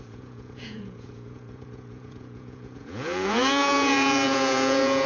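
Stuck snowmobile's engine idling, then revved hard about three seconds in: the pitch climbs quickly and holds high at full throttle for a couple of seconds before dropping off. The rider is pinning the throttle to break the sled free of the hill.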